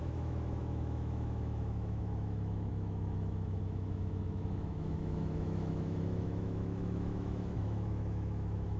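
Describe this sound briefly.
2006 Ducati Monster 620's air-cooled L-twin engine running steadily on the move.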